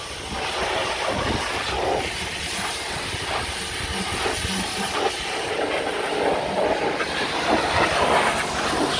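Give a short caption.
High-pressure washer jet spraying a bare Land Rover Defender chassis: a continuous rough hiss of water striking the metal frame, swelling and fading as the lance moves.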